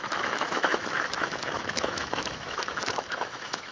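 Mountain bike tyres crunching over icy, crusted snow: a dense, steady crackle full of quick sharp clicks.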